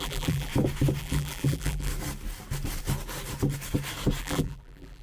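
A brush scrubbing beeswax polish into a carved wooden figure, in quick back-and-forth strokes about three or four a second, stopping near the end.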